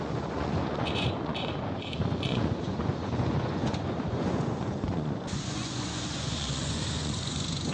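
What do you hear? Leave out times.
Wind buffeting the microphone on a moving motorcycle, over the steady noise of the engine and road.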